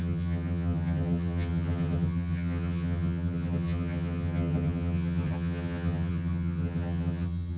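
Diesel dump truck engine running under load as it tips a load of rock and soil off its raised bed and creeps forward, with scattered clatter of stones sliding off the bed that thins out near the end. Wind buffets the microphone.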